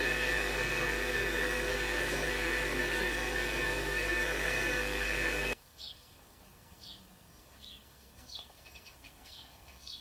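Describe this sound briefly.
Electric stand mixer running in three stretches, a steady motor hum, the first stretch the loudest, beating a batter in a steel bowl.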